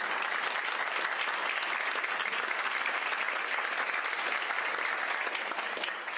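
Audience applauding: many people clapping together, loud and steady, then dying away near the end.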